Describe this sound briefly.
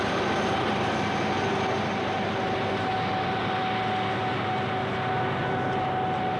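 Alsthom diesel-electric locomotive running steadily at close range, its engine giving a constant low rumble with a steady high whine over it.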